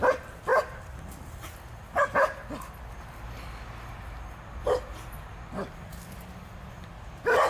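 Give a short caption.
A dog barking during play, about ten short, high-pitched barks at irregular intervals, some in quick pairs.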